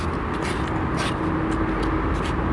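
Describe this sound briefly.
Steady outdoor hum of distant traffic, with soft chewing and small clicks and scrapes of a plastic utensil in a foam takeout container.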